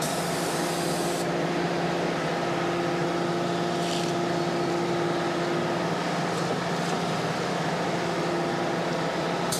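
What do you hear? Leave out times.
Gravity-feed paint spray gun hissing as it sprays, the hiss broken by brief gaps as the trigger is let off and pulled again, over a steady hum.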